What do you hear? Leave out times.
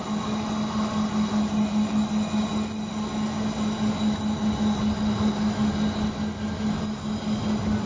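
Double-deck passenger train rolling along curving station tracks: a steady low hum over wheel and rail noise, with thin high tones above.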